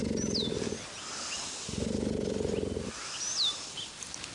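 Cheetah purring in rumbling spells of about a second with pauses between, two strong ones and a faint one near the end, while its coat is being brushed; the sign of a content animal enjoying the grooming.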